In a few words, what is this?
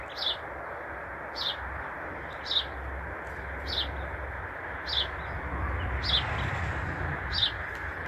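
bird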